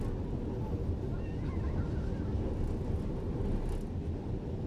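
Steady low rumble of an MRT Line 3 train running along its elevated track, heard from inside the carriage.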